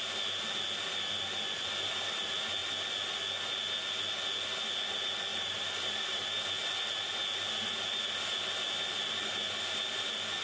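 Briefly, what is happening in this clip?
Fein KBM 50 Auto magnetic core drill boring a 50 mm hole in steel with an annular cutter under its automatic feed: a steady, high-pitched motor whine mixed with cutting noise.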